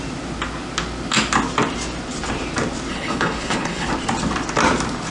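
Phillips screwdriver turning a screw out of a latch piece in the head track of a sliding patio door: irregular small clicks and scrapes of the tool on the screw and metal. The two sharpest clicks come about a second before the end.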